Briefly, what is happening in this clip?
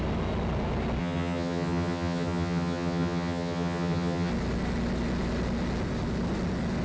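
Naval ship's engines running steadily at slow astern during a harbour mooring manoeuvre, heard on deck as a loud, even low drone.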